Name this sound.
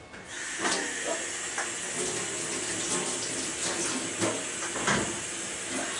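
water tap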